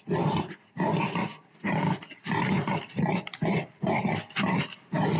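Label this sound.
pig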